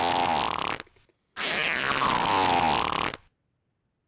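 Two long, loud fart noises for a baby pooping in its diaper. The first ends about half a second in and the second lasts about two seconds, both with a wavering pitch.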